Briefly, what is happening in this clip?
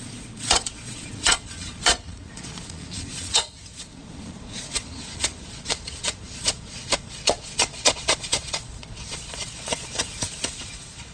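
Shovel digging out a clump of daylilies: a scatter of sharp chops and scrapes as the blade is driven into the soil and cuts through the roots.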